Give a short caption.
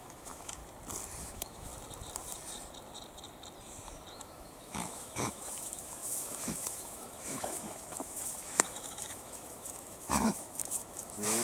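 A German shorthaired pointer swims to the riverbank with a dead nutria in its jaws and climbs out, with water sloshing and splashing.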